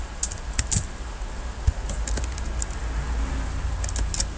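Computer keyboard keys clicking in an irregular scatter of presses as text is deleted, over a steady low hum.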